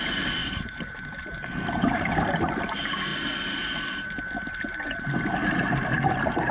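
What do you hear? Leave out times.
Scuba diver breathing through a regulator underwater.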